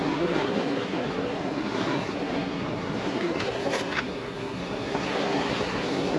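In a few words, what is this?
ocean waves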